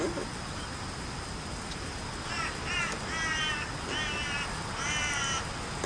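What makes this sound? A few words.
bird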